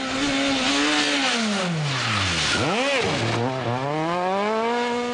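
Škoda Fabia rally car engine passing close. The revs fall away as it comes into a corner, jump sharply about three seconds in as the tyres scrabble on loose mud and gravel, then climb steadily as the car accelerates away.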